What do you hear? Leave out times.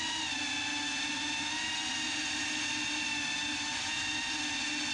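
GEPRC CineLog35 cinewhoop drone's four brushless motors and ducted propellers whining steadily in flight, the pitch wavering a little with throttle, heard from the GoPro carried on the drone.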